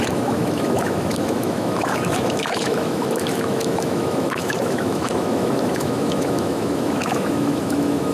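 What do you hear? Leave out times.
Kayak being paddled on calm water: drips and small splashes from the paddle over a steady hiss of water.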